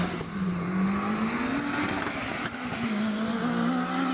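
Drag-racing hatchback accelerating hard down the quarter-mile strip, its engine pitch climbing and dropping back about three times as it shifts up through the gears. The sound cuts off abruptly near the end.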